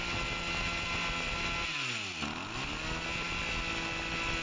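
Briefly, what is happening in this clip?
Tanaka TBC-227 brush cutter's 23 cc two-stroke engine revving up and running at high revs.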